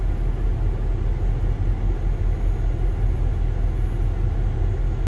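Kenworth semi-truck's diesel engine running at a raised idle during a parked DPF regeneration, a steady low rumble heard from inside the cab.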